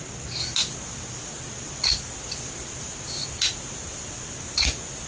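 A-TAC Phantom frame-lock folding knife clicking four times, about once every second and a half, as its blade is worked on the flipper and snapped open and shut. The action is very stiff out of the box and will not deploy properly from the flipper.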